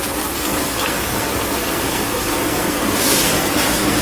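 A person biting into and chewing a mouthful of oven-baked, butter-roasted chicken drumstick, with faint soft ticks over a steady low background hum. There is a brief hiss a little before the end.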